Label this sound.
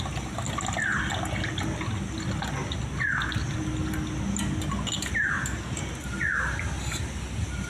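bird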